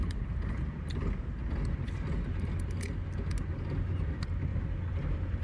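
A steady low engine rumble, with a few sharp snaps and crackles as a crayfish's shell is cracked and peeled apart by hand.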